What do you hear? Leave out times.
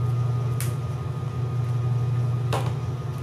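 Plastic cling film pulled from its roll and pressed down over a plastic ice-cube tray.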